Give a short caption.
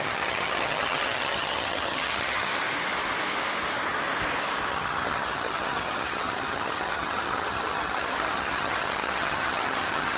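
Water overflowing a dam's concrete spillway weir and rushing down its face.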